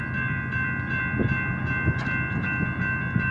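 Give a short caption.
Railroad crossing warning bell ringing steadily as the crossing signals are activated for an approaching train, over a continuous low rumble.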